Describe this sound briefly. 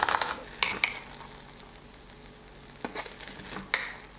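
Kitchen handling noises.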